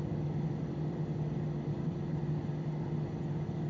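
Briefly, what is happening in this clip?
Steady cabin noise of an Airbus A320 taxiing: a low, even hum from the engines at taxi power, with a few steady tones running through it.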